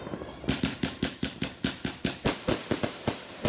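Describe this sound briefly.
Aerial fireworks firing in rapid volleys.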